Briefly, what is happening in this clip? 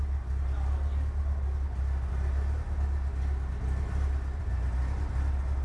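Tuned car engine running on a chassis dynamometer: a loud, steady deep rumble.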